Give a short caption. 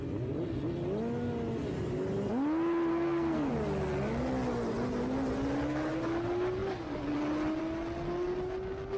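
A grid of 750 cc superbike racing motorcycles: engines idling.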